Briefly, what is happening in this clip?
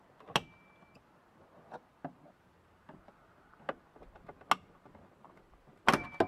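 Plastic interior door trim on a Chevy Express van being pried off with a screwdriver and by hand.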